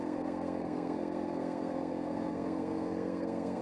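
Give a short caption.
ATV engine running steadily under load while towing sleds across snow.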